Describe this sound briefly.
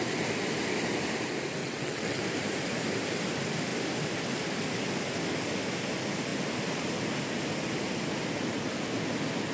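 Steady heavy rain, an even hiss with no breaks.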